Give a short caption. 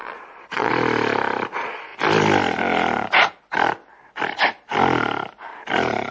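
Gorilla vocalising.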